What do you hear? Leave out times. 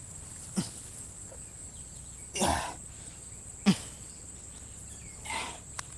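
Hands tearing and rummaging through the fibrous rot inside a split palm trunk, giving scattered rustles and a few sharp snaps.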